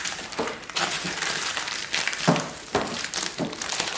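Clear plastic popsicle sleeves crinkling and rustling as freeze-dried popsicles are picked up and moved about, with many short sharp crackles.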